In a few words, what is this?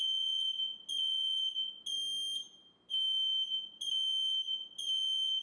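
smoke alarm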